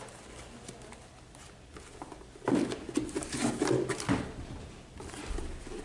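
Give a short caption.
A small wooden chest being handled: its lid opened and papers rummaged inside, with rustling and several wooden knocks and clunks.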